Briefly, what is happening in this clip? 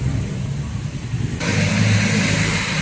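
Motor vehicle engine running on the street close by.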